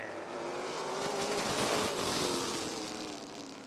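Pack of vintage stock cars accelerating away at the green flag, their engines rising in pitch; the noise swells to a peak about halfway through, then fades as the field pulls away.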